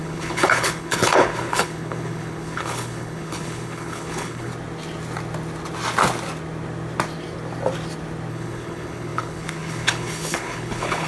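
Flour being handled and poured from a plastic measuring cup into a glass mixing bowl: soft rustling with a few light knocks of the cup, the sharpest about a second in. A steady low hum runs underneath.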